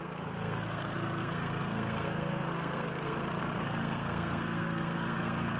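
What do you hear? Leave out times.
Yard King twin-blade push mower with a four-stroke Honda-copy engine running at a steady speed while it mows grass.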